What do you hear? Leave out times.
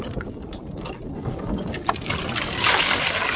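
Slate stones knocking and clinking as a stacked slate wall is pulled apart by hand.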